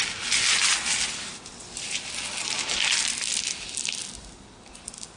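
Paint roller with wet paint rolled up and down a rough, peeling plaster wall: a hissing sound in several strokes that stop about four seconds in.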